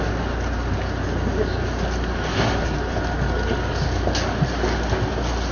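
Steady low hum and rumble inside a Metra Rock Island commuter train car, with a few faint clicks.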